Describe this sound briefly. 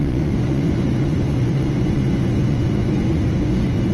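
Steady cabin noise of a Boeing 737-800 airliner in flight, heard from a window seat over the wing: the CFM56-7B engines and the airflow make a constant low rumble, with faint steady high tones above it.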